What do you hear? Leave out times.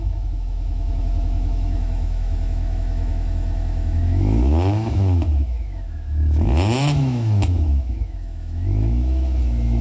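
Ford Fiesta Mk6 ST's 2.0-litre four-cylinder engine catching on a cold start after standing a week, with a fast cold idle.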